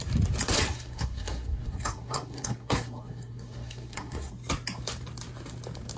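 Irregular clicks, taps and crinkles of hands working at clear packing tape and the brown paper wrapping on a cardboard box, picking and cutting the tape loose.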